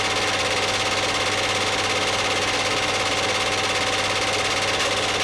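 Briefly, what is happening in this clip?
Steady mechanical whirr and hum of a film projector running, unchanging throughout.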